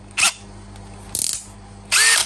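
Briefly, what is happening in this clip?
Makita XFD11 18V brushless cordless drill-driver run in about ten short trigger pulls. Each one is a quick whir that rises in pitch as the motor spins up and falls as it stops.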